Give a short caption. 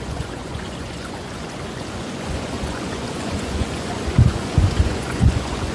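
Small rocky mountain brook rippling and trickling over stones, with a few short low thumps along the way.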